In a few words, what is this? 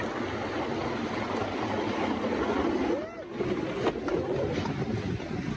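rushing water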